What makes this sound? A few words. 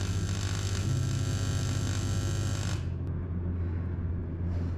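welding arc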